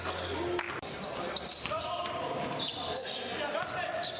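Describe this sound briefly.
Live game sound in an echoing gymnasium: players' voices calling out indistinctly and a basketball bouncing on the hardwood floor.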